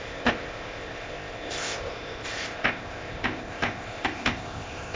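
3.5-inch floppy disk drive clicking as its read head steps across tracks during a ScanDisk surface scan, in irregular single ticks. About two seconds in come two short hissy bursts.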